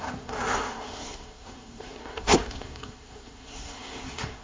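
Trowel spreading wet EIFS base coat across foam insulation board: faint scraping strokes, with one sharp knock about two and a half seconds in and a couple of smaller ticks near the end.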